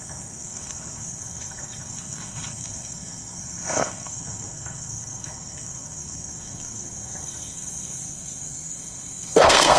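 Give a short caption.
Steady high-pitched chorus of night crickets.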